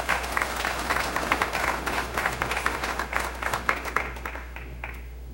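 Audience applauding: many hands clapping, thinning out and stopping about four and a half seconds in.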